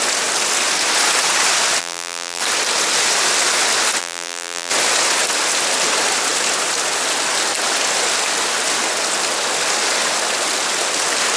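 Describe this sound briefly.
Fast-flowing river water rushing and churning in white-water rapids over rocks.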